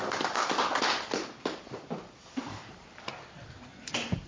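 Applause from a small group in a room dies away into a few last scattered claps over the first couple of seconds. It is followed by quiet room sound with a few light taps.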